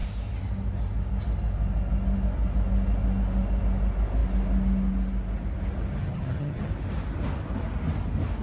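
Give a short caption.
Freight train passing close by: a diesel locomotive's engine rumbles past.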